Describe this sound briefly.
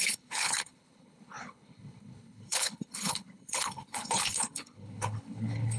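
Rusty steel ball bearings and rusty iron pieces clinking and rattling against each other as they are handled in a wooden crate.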